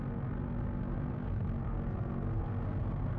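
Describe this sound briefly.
TVS Ntorq 125 Race Edition scooter's single-cylinder engine accelerating hard from a standstill.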